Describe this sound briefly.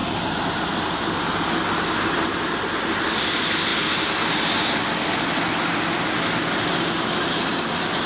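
Mayur thresher running steadily while threshing moong (mung bean) plants: a loud, continuous machine drone with the hiss of straw and grain passing through it.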